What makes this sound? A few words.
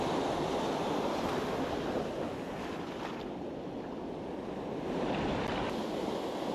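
surf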